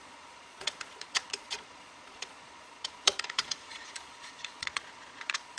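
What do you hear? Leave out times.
Irregular light clicks and taps of a hook working rubber bands over the pegs of a plastic loom-band loom, lifting each band off its peg and over.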